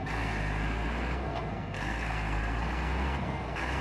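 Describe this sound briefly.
Massey Ferguson 385 tractor's diesel engine labouring under a heavy load, a steady low drone while it tries to haul an overloaded sugarcane trolley out of soft ground. A hiss cuts in and out over it several times.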